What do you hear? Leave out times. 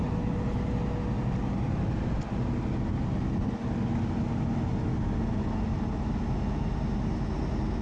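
Heavy diesel engines of the container trucks and the truck-mounted crane running steadily during container lifting.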